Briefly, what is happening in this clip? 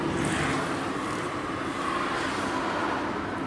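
Road noise inside a moving car: a steady rumble of engine and tyres with a faint low hum, and traffic outside.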